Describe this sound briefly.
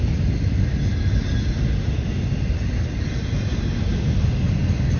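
Double-stack intermodal well cars rolling past on the track: a steady low rumble of steel wheels on the rails.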